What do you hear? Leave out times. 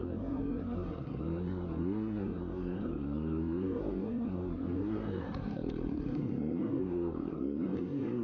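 Yamaha dirt bike engine being ridden on a trail.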